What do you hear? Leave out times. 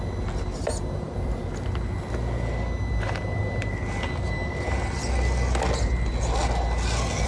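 A small electric RC crawler truck climbing over tree roots: its motor gives a faint steady high whine, with a few sharp clicks and knocks as the truck bumps on the roots, over a low steady rumble.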